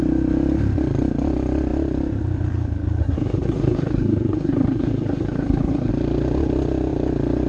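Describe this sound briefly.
Yamaha TTR230 dirt bike's air-cooled four-stroke single running hard over a rough trail, revs rising and falling, with rattling from the bike.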